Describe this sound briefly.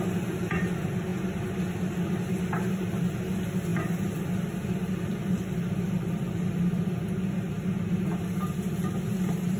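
Steady low hum of a fan or motor.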